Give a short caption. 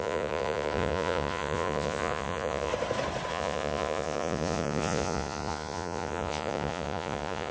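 Engine of site machinery running steadily during a concrete slab pour, with workers' voices in the background.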